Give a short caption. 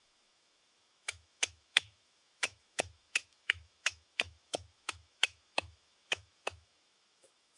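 Sharp wooden knocks as a branch is struck to cut it for firewood.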